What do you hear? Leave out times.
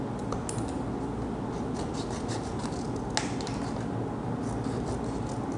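Scissors snipping through a sheet of white paper in short runs of crisp cuts.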